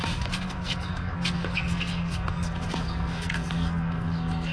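Tennis ball struck by racket during a rally: two sharp pops about three seconds apart, with fainter knocks of bounces and more distant hits between them. A steady low hum runs underneath.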